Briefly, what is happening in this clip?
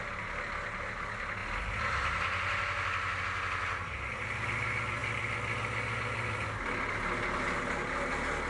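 A Humvee's diesel engine running loudly as the truck is driven up close.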